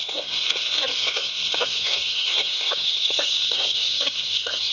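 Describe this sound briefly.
Eggs and chopped chillies frying in oil in a stainless steel wok: a steady sizzle, with a metal spatula scraping and tapping the pan in quick repeated strokes.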